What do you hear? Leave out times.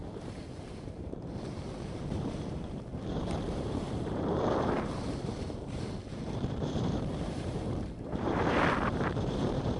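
Wind rushing over the microphone of a skier's body-mounted camera.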